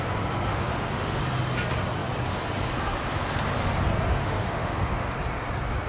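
Steady city street traffic noise, with cars driving past on the road.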